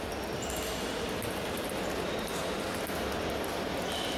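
Steady murmur of a busy sports hall, with scattered light clicks of table tennis balls from matches on neighbouring tables.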